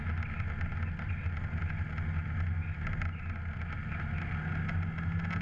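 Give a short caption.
ATV (quad bike) engine running steadily under way, heard from a camera on its front rack.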